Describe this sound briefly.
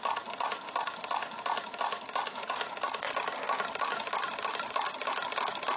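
Homemade Pringles-can low-temperature-differential Stirling engine running.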